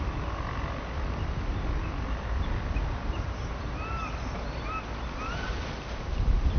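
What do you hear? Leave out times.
Outdoor river ambience: a steady low rumble of wind on the microphone.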